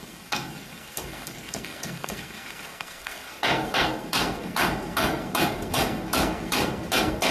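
Hammer driving nails into wooden boards: two single blows early on, then after a pause a steady run of about ten sharp blows, roughly two and a half a second.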